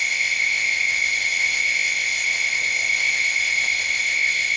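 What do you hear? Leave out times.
Steady night chorus of calling insects and frogs, a continuous high-pitched trilling that holds one pitch.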